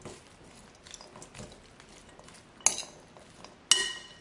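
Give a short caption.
Metal fork stirring chopped walnuts into shredded chicken in a glass bowl, with soft scraping and irregular sharp clinks of the fork against the glass.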